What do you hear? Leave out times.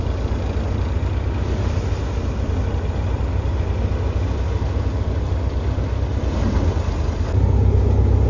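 Tractor-powered paddy thresher running steadily under load as paddy is fed in: a continuous low engine drone with the threshing drum.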